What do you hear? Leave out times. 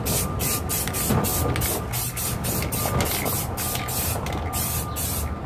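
Aerosol spray can of clear satin coat hissing in a long series of short bursts as the final protective clear coat goes onto a spray-painted AR-15.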